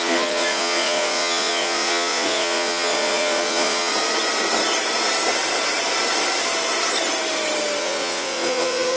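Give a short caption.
Steady road and engine noise inside a moving car, with a whine that wavers slowly up and down in pitch.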